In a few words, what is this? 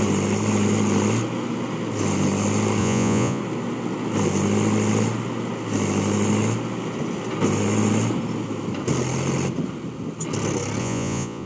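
tractor engine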